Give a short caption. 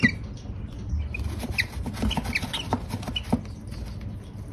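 Baby parrot chick being hand-fed from a spoon.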